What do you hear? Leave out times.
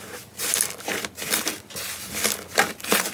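Hands squishing and pressing slime, with sticky, wet clicks and crackles as air pockets pop.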